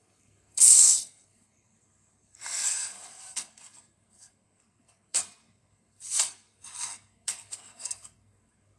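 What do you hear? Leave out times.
Handheld fiber laser welder firing short welds on thin steel sheet.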